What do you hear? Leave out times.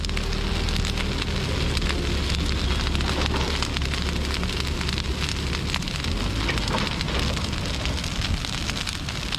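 Bonfire of hedge brush crackling steadily, with many sharp pops.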